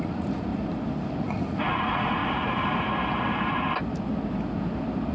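Railroad scanner radio keyed open with no words: a band of radio hiss starts about one and a half seconds in and is cut off by a squelch click about three and a half seconds in, over a low steady rumble.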